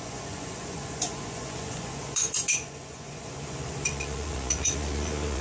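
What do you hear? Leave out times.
Metal spoon clinking against a ceramic bowl and a glass baking dish while melted butter is spooned over bread.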